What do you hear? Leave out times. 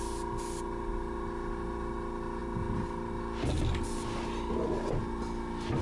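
Airbrush spraying paint in a run of hissing bursts, each started and stopped with the trigger; the artist feels its atomization is a little off.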